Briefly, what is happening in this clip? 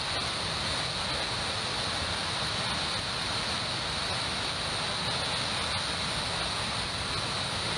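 Swollen, muddy floodwater of a forest waterfall and stream rushing over rocks, a loud steady rush; the stream is in flood after days of heavy rain.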